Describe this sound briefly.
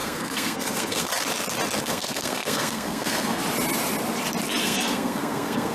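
Small wood-burning rocket stove made from a plant pot, its fire crackling faintly with irregular small pops over a soft hiss.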